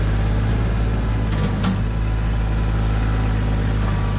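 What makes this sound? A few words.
tractor engine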